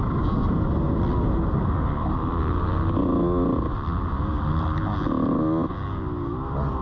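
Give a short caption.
125cc two-stroke motocross bike's engine revving hard, its pitch repeatedly climbing and dropping as the rider accelerates, shifts and backs off around the track, heard from a helmet-mounted camera.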